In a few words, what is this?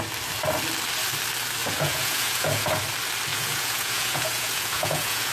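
frying pan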